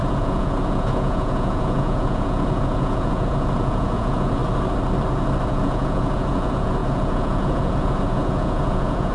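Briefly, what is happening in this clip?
Mercedes-Benz Citaro G C2 articulated city bus standing with its engine idling, a steady, unchanging low hum.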